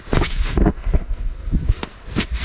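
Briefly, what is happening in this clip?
Boots crunching and scuffing in snow, mixed with low thumps from handling the camera, as a hiker climbs down a steep snowy slope holding a fixed rope.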